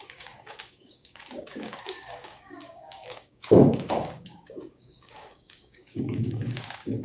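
Plastic instant-noodle packet being handled and crinkled, a dense run of small sharp crackling clicks, with two louder stretches about four and six and a half seconds in.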